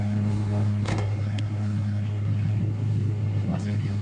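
A steady, unbroken low mechanical hum, like a vehicle engine or motor running near the microphone, with a couple of brief clicks about a second in.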